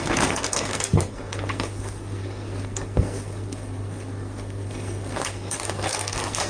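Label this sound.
plastic bag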